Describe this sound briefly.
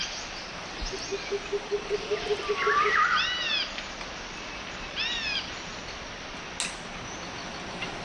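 Birds chirping intermittently in the background.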